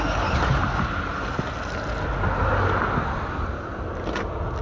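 Wind buffeting the microphone: a gust of rushing noise that swells and then eases off after about three seconds.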